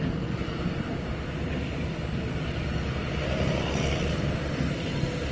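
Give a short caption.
John Deere 6820 tractor with a straight-pipe exhaust, its six-cylinder diesel running steadily under load as it pulls a trailer across a field.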